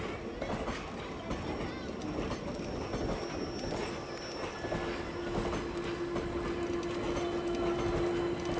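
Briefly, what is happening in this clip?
Indian Railways passenger coaches rolling past close by, their wheels clattering over rail joints and points.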